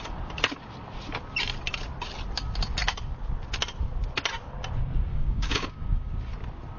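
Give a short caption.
Clamshell post hole digger worked in a dirt hole: an irregular series of sharp crunching strikes as the blades are dropped in to loosen the soil, with scrapes as the loose dirt is grabbed and lifted out.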